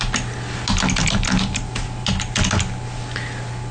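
Computer keyboard typing: an irregular run of key clicks as a web address is typed, thinning out about three seconds in.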